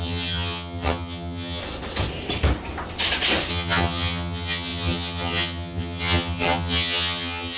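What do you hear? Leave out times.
Kitchen handling sounds during cooking: scattered knocks and clicks of items being set down and moved, with a stretch of rustling.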